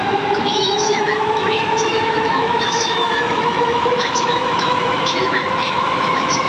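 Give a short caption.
E257 series electric multiple unit pulling away, its traction motor whine rising slowly in pitch as it gathers speed, over the rumble of the cars running past on the rails.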